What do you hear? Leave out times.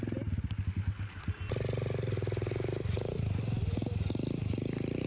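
A 125cc dirt bike's small single-cylinder engine running steadily as it is ridden through rainwater and mud.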